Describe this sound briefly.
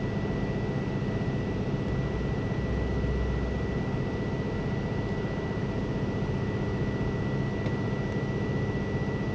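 Steady drone of industrial machinery, with a constant high-pitched whine over a low hum.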